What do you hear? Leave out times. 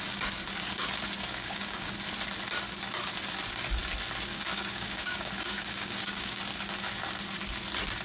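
Chopped onion, garlic and ginger sizzling in oil in a nonstick frying pan, stirred with a spatula that clicks and scrapes against the pan many times.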